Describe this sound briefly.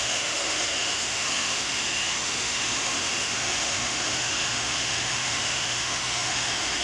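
Steady whirring noise of a small electric motor appliance, with a low hum beneath it, cutting in and cutting off abruptly.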